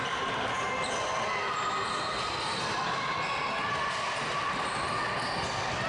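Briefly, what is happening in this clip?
Basketball bouncing on a hardwood gym floor, against a steady background of voices and other noise that echoes in the large hall.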